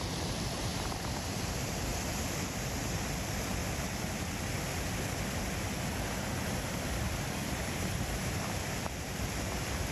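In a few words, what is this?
stream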